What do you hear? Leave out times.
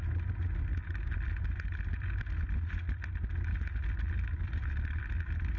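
Steady, loud low rumble of wind buffeting and ride vibration picked up by a seat-post-mounted GoPro Hero 2 while the bicycle rolls along a paved path.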